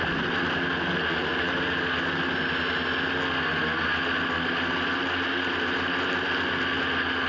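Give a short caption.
Quadcopter's electric motors and propellers buzzing steadily in a low hover, heard close-up from a camera mounted on its underside, the pitch wavering slightly as the motors hold it steady.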